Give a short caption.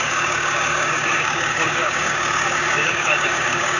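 Mercedes GL 350 CDI's V6 diesel engine idling steadily, heard close up in the engine bay, running after a new fuel filter has been fitted and bled of air.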